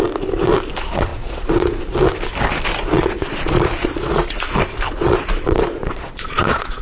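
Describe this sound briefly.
Crushed ice being bitten and chewed close to the microphone, a rapid run of crunches throughout.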